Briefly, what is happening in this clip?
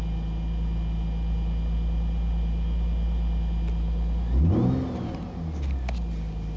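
Nissan 350Z's 3.5-litre V6 idling steadily at about 1,100 rpm in Park.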